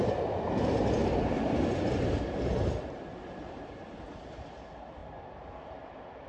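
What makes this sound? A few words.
train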